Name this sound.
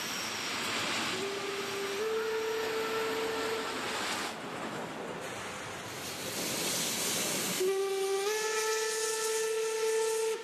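steam train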